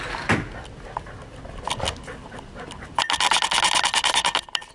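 Rapid, loud crackling and rattling from the GoPro on the harness of a running Siberian husky, rubbing and knocking against the dog as it moves. It comes as a dense run of clicks for about a second and a half midway, then cuts off suddenly.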